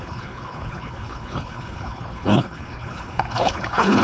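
Pool water sloshing and splashing as a large dog swims and then hauls itself out of a swimming pool, over a steady low hum. There is a splash about halfway through, and the loudest splashing comes near the end as the dog climbs out.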